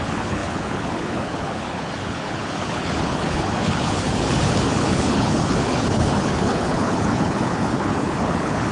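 Small ocean waves breaking and washing up a sandy beach: a steady rush of surf that swells louder about halfway through.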